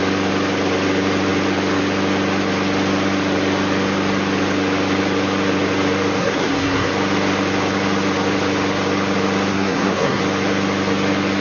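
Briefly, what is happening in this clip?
Brand-new Mountfield S481 PD lawnmower's ST170 166cc overhead-valve petrol engine running steadily, newly started from cold on the first pull of the recoil starter.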